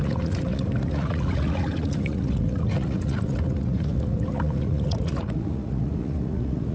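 Small waves lapping against the water's edge, with scattered light clicks; the sound drops a little about five and a half seconds in.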